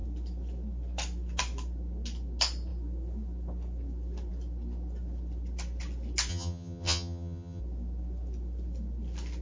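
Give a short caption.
Scattered sharp clicks and taps at irregular intervals.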